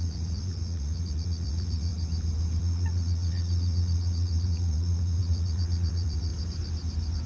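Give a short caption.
Insects trilling steadily in a high, fast-pulsing drone over a steady low hum.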